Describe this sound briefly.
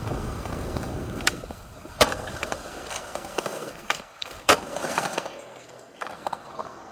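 Skateboard wheels rolling on concrete, with sharp clacks from the board's pops and landings.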